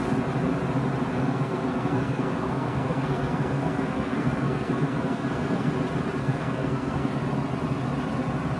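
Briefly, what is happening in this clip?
Jigokudani hot-spring geyser jetting water and steam.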